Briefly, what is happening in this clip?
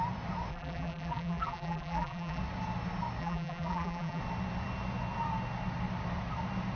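Onboard running noise of a JR West 223 series 2000-subseries electric train travelling at steady speed: a continuous low rumble of wheels on rail, with a thin steady high whine and scattered faint squeaks.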